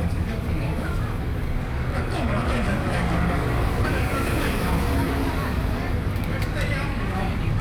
Chiang Kai-Shek Memorial Hall, Taipei City - anti–nuclear power
anti–nuclear power, Sony PCM D50 + Soundman OKM II